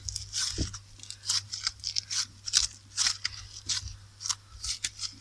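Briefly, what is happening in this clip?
Orange crunchy bead slime, snow slime mixed with crisp slime, being squeezed and stretched by hand.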